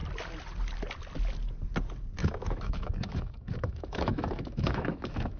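Water splashing and sloshing around a kayak, with irregular sharp splashes and knocks.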